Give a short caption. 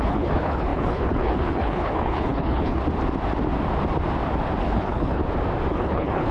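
Steady driving noise of a car on the road: tyre and wind noise over a constant low rumble, with no changes or distinct events.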